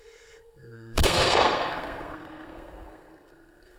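A single very loud pistol shot from a Glock about a second in, its report fading in a long echo over roughly two seconds. A brief rising hum comes just before the shot.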